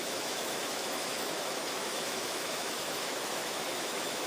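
Steady rushing of a river over rocky rapids: an even hiss that does not change, with no separate events.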